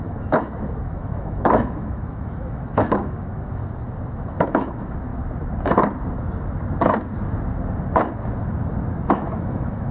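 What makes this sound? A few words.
footsteps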